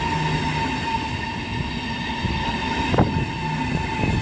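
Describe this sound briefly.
Stadler KISS double-deck electric multiple unit rolling slowly into the platform, with a low rumble of wheels on rail and high whines and squeals that slowly drop in pitch as it slows. A couple of sharp clacks of wheels over rail joints or points.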